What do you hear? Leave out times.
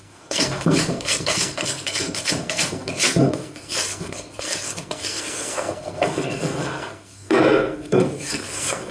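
Hands mixing flour and water into bread dough in a stainless steel bowl.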